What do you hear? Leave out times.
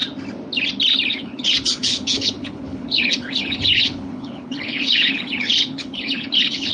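A flock of budgerigars chattering and chirping non-stop in quick, overlapping bursts of high-pitched twittering.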